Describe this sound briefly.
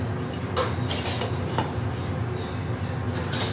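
A steady low kitchen hum over the curry pan on its gas burner, broken by a few short, sharp clatters as the spoon comes out of the aluminium pan and a glass lid is set on it.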